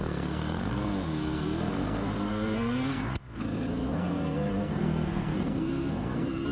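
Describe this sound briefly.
Dirt bike engine on the move along a trail.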